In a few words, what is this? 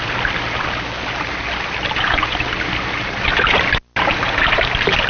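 river water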